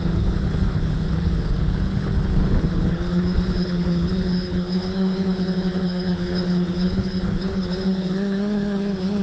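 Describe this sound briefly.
Motor and propeller drone of a small camera-carrying model aircraft in flight: a steady hum with a wavering higher whine over it, and wind buffeting on the microphone.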